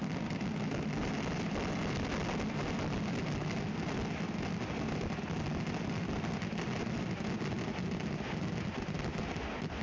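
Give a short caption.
Kerala temple-festival firework barrage (vedikettu): firecrackers exploding in rapid succession, so dense that the blasts run together into one continuous loud rumble and crackle.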